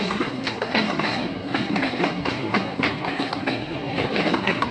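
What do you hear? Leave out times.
A freight train's tank cars and boxcars rolling past, a steady loud rumble with frequent clacks of the wheels over the rail joints.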